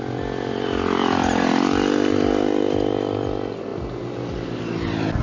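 Small motorbike engines on the road: one engine's note dips and rises, then holds a steady drone for a couple of seconds. Near the end another motorbike approaches, its low engine sound growing louder.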